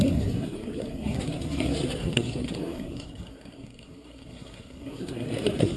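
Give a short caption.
Mountain bike riding downhill on a dirt trail: knobby tyres rumbling over dirt, wind buffeting the microphone, and knocks and rattles from the bike over bumps.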